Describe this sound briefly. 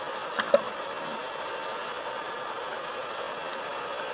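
Underwater recording: a steady buzzing drone throughout, with a few sharp clicks.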